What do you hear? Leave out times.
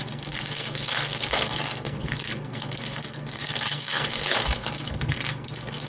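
Foil trading-card pack wrapper crinkling in irregular bursts as hands work it open, over a faint steady low hum.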